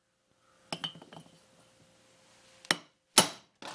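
A hammer strikes a socket and extension three times, once about a second in and twice in quick succession near the end, driving a dropped valve seat back into a Briggs & Stratton Intek cylinder head. The first blow rings briefly with a light metallic rattle.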